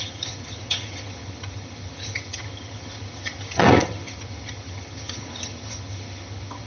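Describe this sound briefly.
Small hard clicks and ticks from the parts of an Action Army Striker airsoft sniper rifle's cylinder being handled and screwed together by hand.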